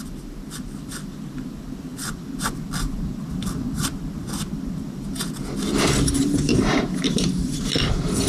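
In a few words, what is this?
hand tool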